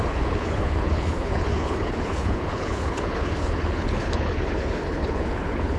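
Wind buffeting the microphone: a steady low rumble with a rushing hiss and no clear pitch.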